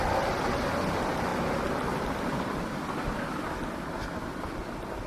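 A vehicle going by: a broad rushing noise that swells about half a second in and slowly eases off.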